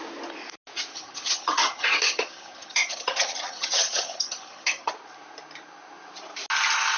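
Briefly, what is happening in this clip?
Scattered light metallic clicks and taps of tongs handling a steel-foil-wrapped knife in an electric heat-treat oven.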